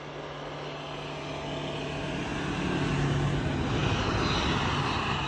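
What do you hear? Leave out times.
Toyota Hilux pickup driving through deep snow past the camera.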